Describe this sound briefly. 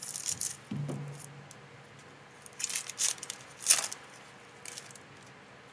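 Foil Magic: The Gathering booster pack wrapper being crinkled and torn open: faint scattered rustles.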